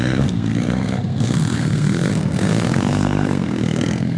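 Small single-cylinder pit bike engines revving as riders pass on a dirt track, the pitch rising and falling with the throttle.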